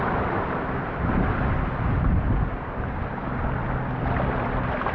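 Wind buffeting the microphone over small waves washing onto the shore, with a faint steady low hum underneath.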